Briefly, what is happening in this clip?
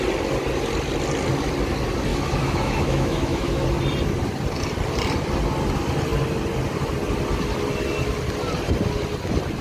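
Steady hum of city traffic heard from above the rooftops.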